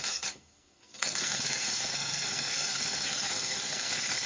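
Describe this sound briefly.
Wilesco D18 toy live-steam stationary engine running on steam.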